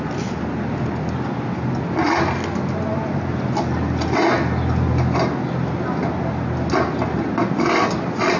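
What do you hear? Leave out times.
A dog nosing and pawing a tennis ball around in a metal water bowl.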